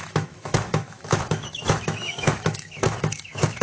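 Zulu dance: a drum beaten in a steady pattern of sharp strokes, about three to four a second, together with the dancers' stamping feet.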